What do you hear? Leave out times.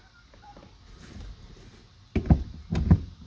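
Cordless drill/driver with a T15 Torx bit running in short bursts to back out interior trim screws, with knocks from handling the tool against the trim in between. The bursts come in two groups.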